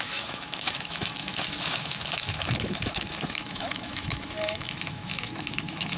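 A horse cantering on the lunge in a dirt arena: a few faint, dull hoofbeats on the soft footing under a steady crackling noise.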